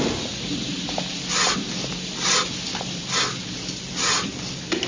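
Slow footsteps scuffing on a hard floor, about one step a second, over a low steady hum, with a sharp click near the end.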